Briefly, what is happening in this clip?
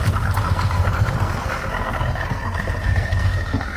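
Outboard motor of a small fishing boat running steadily at low speed, a continuous low drone.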